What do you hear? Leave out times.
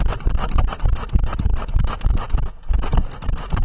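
Heavy wind buffeting and jolting on a camera mounted on a moving horse, with the ridden horse's hoofbeats on the path.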